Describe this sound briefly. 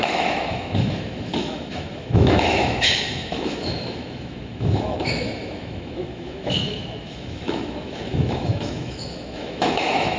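A squash rally.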